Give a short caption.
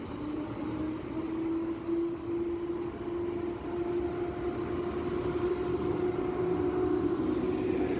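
EU07-family ('siódemka') electric locomotive starting away with a six-coach passenger train.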